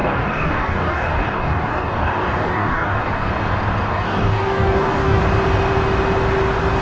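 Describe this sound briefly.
Airbus A330-300 with Rolls-Royce Trent 700 engines on its takeoff run and climb-out, heard from a distance as a steady jet roar.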